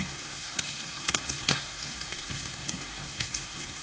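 Bacon strips sizzling in a frying pan as they are turned with tongs: a steady hiss broken by many small pops and crackles, with a few sharper pops in the middle.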